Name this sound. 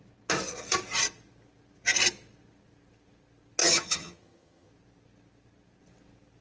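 spoon and pot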